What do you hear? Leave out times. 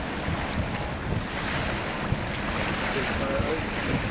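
Wind buffeting the camcorder microphone over the wash of open water, a steady low rushing noise with no distinct events.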